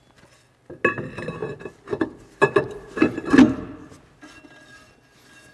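New brake drum being slid over the wheel studs and seated on a rear hub: a run of metal clanks and clinks that ring, the loudest about three seconds in, then fainter ringing ticks as it settles.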